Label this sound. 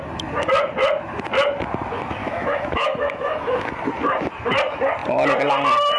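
dog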